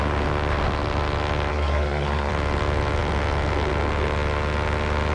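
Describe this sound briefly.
Two-stroke paramotor engine and propeller running steadily in flight, an even drone with no change in power.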